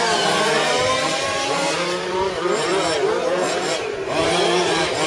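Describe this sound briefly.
Motors of several radio-controlled racing cars revving up and down together, their pitch rising and falling constantly as they race around a track.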